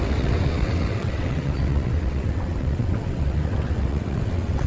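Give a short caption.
City street traffic: a steady low rumble of passing vehicles.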